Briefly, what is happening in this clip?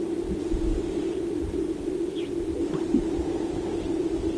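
Male greater sage-grouse displaying on a lek, heard from a distance.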